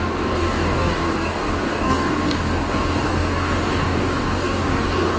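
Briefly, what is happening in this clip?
BMW R1200GSA boxer-twin engine running steadily at an easy pace on a dirt road, mixed with wind and road noise.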